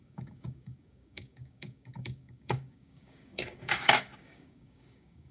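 Small fly-tying scissors clicking and snipping at the vise as leftover poly yarn is trimmed: a quick string of light, sharp clicks, then a louder scraping knock about four seconds in.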